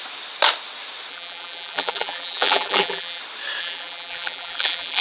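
A single sharp knock a little under half a second in, then a few lighter clicks and scrapes of hand tools being handled on a plastic potting tray, as a small metal root rake is picked up.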